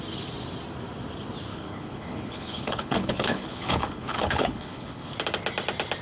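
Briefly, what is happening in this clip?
Outdoor ambience with small birds chirping faintly.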